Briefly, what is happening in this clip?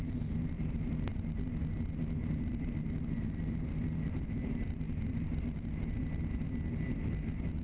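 Steady rumble and rush of a Shinkansen bullet train running at speed, heard inside the passenger cabin.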